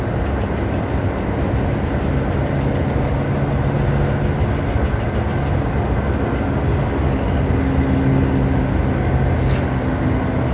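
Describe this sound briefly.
Steady low rumbling background noise.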